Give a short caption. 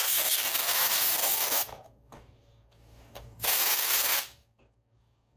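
Low-pressure compressed-air blow gun, regulated to 10–15 PSI, blowing dust out of an opened video projector. It hisses in four blasts.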